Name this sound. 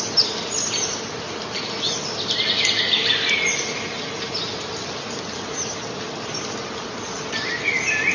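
birds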